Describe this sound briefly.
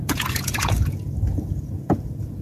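Water dripping and spattering off a wet fishing net as it is lifted and worked by hand.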